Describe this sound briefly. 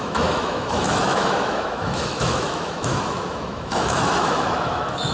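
Squash rally.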